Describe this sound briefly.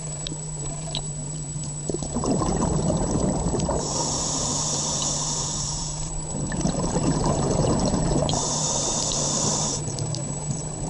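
Scuba regulator breathing underwater.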